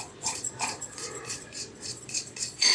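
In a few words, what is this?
toothbrush scrubbing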